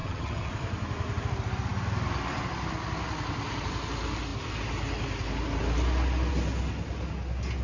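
Motorcycle engine running while riding, a steady low rumble with noise across the range that grows louder about five and a half seconds in.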